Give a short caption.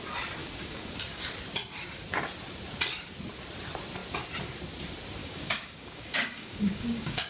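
Irregular clicks and taps as a Yorkshire terrier puppy plays with a toy ball on a hard terrazzo floor: claws and the ball knocking against the stone, in scattered bursts with quiet gaps.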